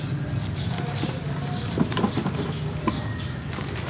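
Small knife cutting through a dense, root-bound aglonema root ball, with scattered small crackles and snaps as the roots part.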